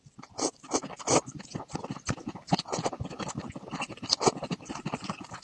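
Noodles being lifted with chopsticks and slurped from a metal pot, heard close up: a dense, irregular run of wet clicks and slurps.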